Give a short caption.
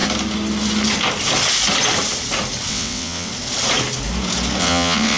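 Doosan DX140 wheeled excavator working a hydraulic concrete crusher jaw through reinforced-concrete rubble: irregular cracking and crunching of concrete breaking off the rebar, over the diesel engine, whose note rises and falls several times as the hydraulics take up load. The crushing strips the concrete from the steel so the rebar comes out clean for scrap.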